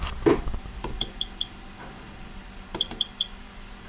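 Keyboard clicker of an IBM 3488 InfoWindow display station sounding twice: each time a keystroke click is followed by a quick run of about four short, high ticks. The clicker is set to one of its highest volume settings, where it does four clicks per keystroke.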